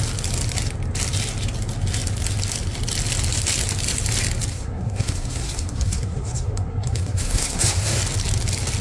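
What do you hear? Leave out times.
Plastic kit bags crinkling and rustling in irregular bursts as model-kit sprues are handled, over a steady low hum.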